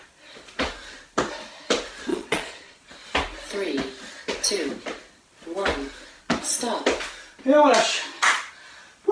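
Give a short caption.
Burpees on a plastic aerobic step.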